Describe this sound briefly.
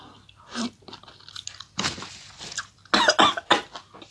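A person chewing sour lemon with hot chili, with wet mouth clicks and smacking throughout.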